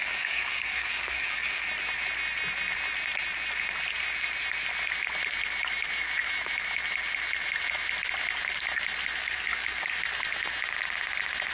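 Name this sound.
animal chorus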